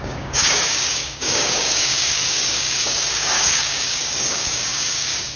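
Pressurised spray hissing in two bursts: a short one of under a second, then a longer one of about four seconds that stops near the end.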